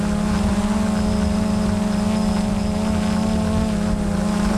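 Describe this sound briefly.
Drone's electric motors and propellers whirring steadily, recorded by the camera on the drone: a strong hum with a stack of higher tones that waver slightly in pitch.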